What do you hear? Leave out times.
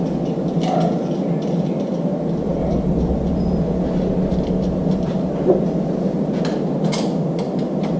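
Steady low workshop hum, with a few faint light metallic clicks as the camshaft bolt is threaded by hand through the cam phaser.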